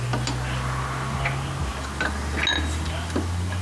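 Light metallic clicks and knocks as the steel lathe chuck is worked by hand on the spindle with a bar, with one sharper clink about two-thirds of the way through, over a steady low hum.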